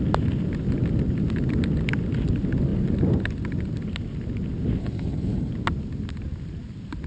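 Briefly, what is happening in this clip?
Wind rumbling on the microphone of a moving mountain bike, with scattered clicks and rattles from the bike over rough trail.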